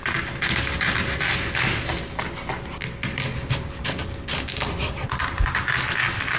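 A dull kitchen knife cutting through leek stalks on a cutting board: an irregular run of short cutting strokes and knocks on the board.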